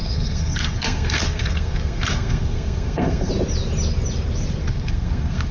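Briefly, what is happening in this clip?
Outdoor wildlife calls.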